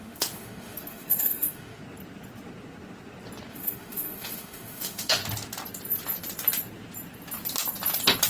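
Kitten pouncing on and batting a small red toy across a concrete floor: light clicks and jingles, a couple early on and then in quick clusters about three and a half, five and a half and eight and a half seconds in.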